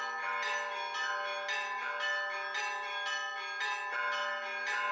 Epar.Od. Triantarou-Falatadou, Tinos, Greece - bell ringing